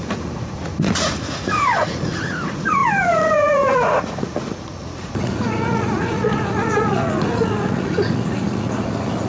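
A puppy whimpers in a few high whines that fall in pitch, the longest about two and a half seconds in, with a thump about half a second in. Then newborn puppies squeal in a run of thin, falling cries.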